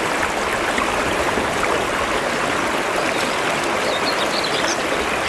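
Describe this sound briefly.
Shallow mountain stream running steadily over a rock bed, with a few brief faint high chirps above the water.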